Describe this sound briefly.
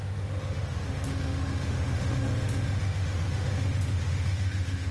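Passenger train moving at a station: a diesel locomotive's low, pulsing engine rumble.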